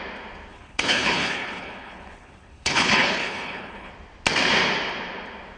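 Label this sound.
rifle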